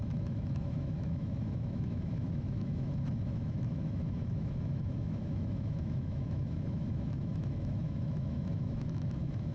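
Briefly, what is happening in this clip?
Boeing 777-200ER's General Electric GE90 turbofans spooling up to takeoff thrust, heard from inside the cabin as the airliner accelerates down the runway.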